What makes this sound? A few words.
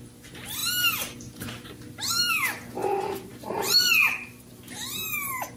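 kitten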